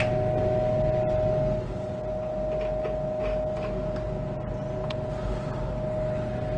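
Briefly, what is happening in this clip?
Steady machine hum with one constant mid-pitched tone over a low drone, like a ventilation fan running, with a few faint clicks.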